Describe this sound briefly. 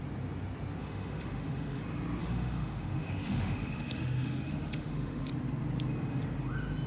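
Steady low rumble of road traffic.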